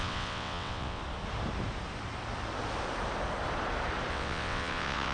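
Rough sea surf breaking on the shore in a steady rushing wash, with wind buffeting the microphone in a low rumble.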